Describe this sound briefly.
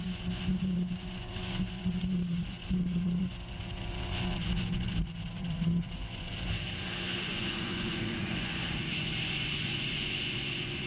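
Racing sidecar outfit's engine heard from on board under way.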